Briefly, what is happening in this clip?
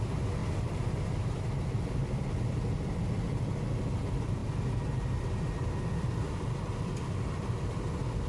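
Helicopter in flight, heard from inside the cabin: a loud, steady drone of rotor and engine with a deep rumble and a faint steady whine above it.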